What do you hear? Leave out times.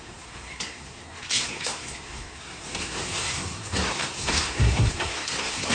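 Two people wrestling.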